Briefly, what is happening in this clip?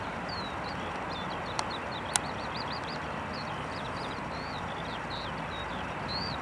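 A small bird chirping over and over in quick short notes, over a steady distant noise of the airfield.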